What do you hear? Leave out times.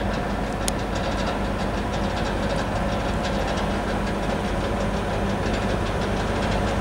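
EP1M AC electric locomotive humming steadily from its traction equipment and cooling fans as it pulls a passenger train slowly out of the station, growing a little louder as it nears.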